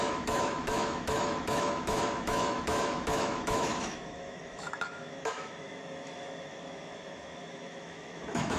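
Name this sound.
power hammer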